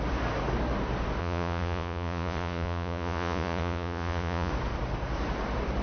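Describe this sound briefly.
Passenger ferry under way: wind buffeting the microphone and water rushing past the hull over a steady low engine drone.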